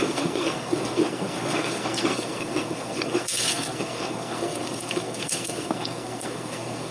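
A person chewing a soft bite of s'more (cookie, peanut butter and marshmallow) with the mouth closed, faint and wet. Two short sharp clicks stand out, one about three and a half seconds in and a smaller one about two seconds later.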